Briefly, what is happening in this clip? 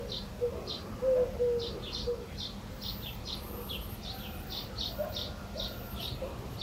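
Garden birds calling.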